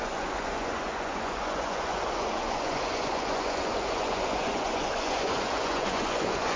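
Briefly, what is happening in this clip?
Shallow river water flowing steadily over a stony riffle, an even rushing.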